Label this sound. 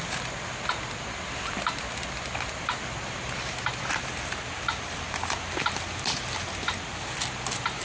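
LiDAR rig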